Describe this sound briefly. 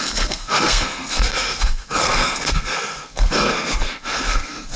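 A runner's footsteps thudding in a steady rhythm, with hard panting breaths between strides.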